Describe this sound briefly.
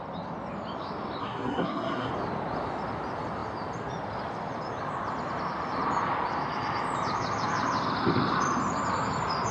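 Small songbirds chirping.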